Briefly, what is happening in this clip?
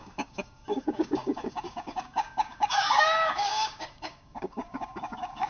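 Barred Rock chickens.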